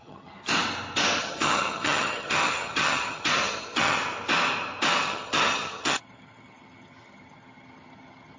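Hammer striking the steel foot of a fairground ride's support column: about a dozen ringing metal blows, roughly two a second, that cut off suddenly about six seconds in. A faint steady background with a thin high whine follows.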